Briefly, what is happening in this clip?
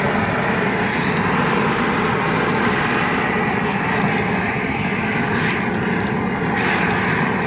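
Propane weed torch running steadily, its flame jet blasting into a cast iron skillet of ribeyes and butter, with a loud, continuous rushing noise.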